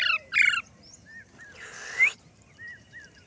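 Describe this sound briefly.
Parakeets giving short, harsh screeching calls in clusters of two to four.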